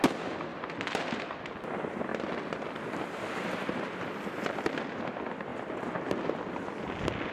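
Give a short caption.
Fireworks and firecrackers going off all around without let-up.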